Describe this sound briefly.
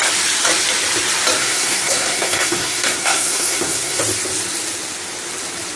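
Chicken pieces frying with a steady sizzle in a metal pan while a utensil stirs them, clinking against the pan.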